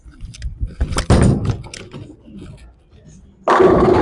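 A Virtual Energy Blackout bowling ball is thrown: it lands on the lane with a loud thud about a second in. Near the end it crashes into the pins, and the pins clatter as they scatter.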